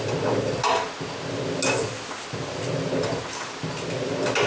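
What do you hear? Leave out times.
LG front-loading washing machine in its anti-crease phase after the final spin, the drum slowly tumbling the damp laundry. A low motor hum comes in short runs with brief pauses, and three sharp clicks are heard as the load falls against the drum.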